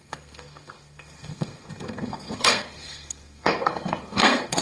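Side cutters snipping lockwire off bolt heads: light metallic rustling, then three sharp clicks about a second apart in the second half, the last with a short metallic rattle.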